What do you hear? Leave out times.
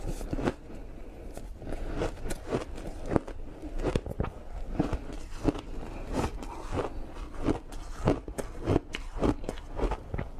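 Person crunching and chewing big mouthfuls of frozen purple block ice coated in milk powder: dense, rapid, irregular crunches.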